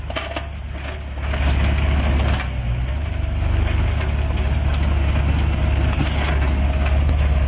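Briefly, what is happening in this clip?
Cat 303.5 mini excavator's diesel engine running steadily, with repeated scraping, cracking and knocking as its bucket tears up old asphalt paving and drops the broken chunks.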